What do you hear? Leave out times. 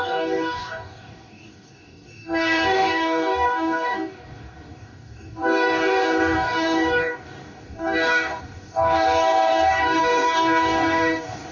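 Diesel locomotive's multi-chime air horn sounding a string of blasts, mostly long with one short one: long, long, short, long, the pattern sounded for a grade crossing.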